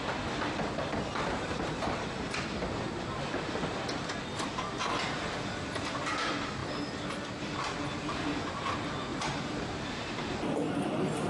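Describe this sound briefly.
Car assembly hall din: a steady background of machinery noise with frequent irregular metallic clicks and clanks from hand tools and parts being fitted.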